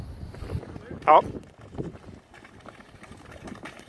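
Tour skates gliding and scraping over natural lake ice, with faint scattered clicks and wind on the microphone.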